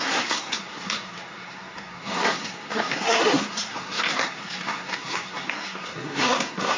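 Rustling and scraping handling noises in several irregular spells as a bag and belongings are packed, over a steady low room hum.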